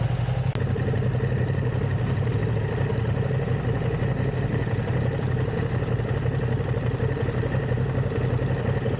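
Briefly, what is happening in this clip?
Ducati Streetfighter V2's 955 cc V-twin engine running steadily.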